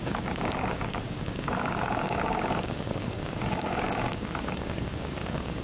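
Small fire burning in the interiors of toy model cars, a soft steady rush with scattered sharp crackles. A rapid chirping trill, each burst about a second long, comes and goes three times.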